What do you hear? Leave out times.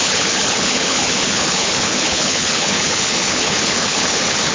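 Narrow waterfall pouring down a rock gorge.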